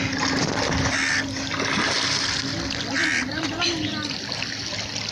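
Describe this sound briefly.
Voices of people shouting and calling out over a river in short repeated calls, with water splashing.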